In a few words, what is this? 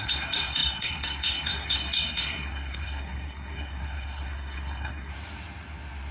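train horn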